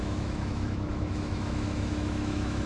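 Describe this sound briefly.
New York City subway train running.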